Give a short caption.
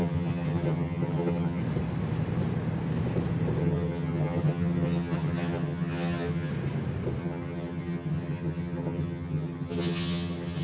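City bus under way, heard from inside the cabin: a steady engine drone with road noise.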